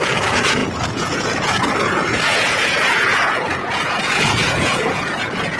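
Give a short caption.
Wind rushing over the microphone, mixed with a vehicle's running and road noise, while travelling along a road.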